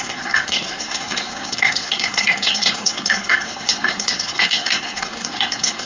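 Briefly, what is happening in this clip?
Water splashing and dripping in a shallow metal baking tray as a budgerigar bathes in it, ruffling and shaking its wet feathers: an irregular patter of small splashes.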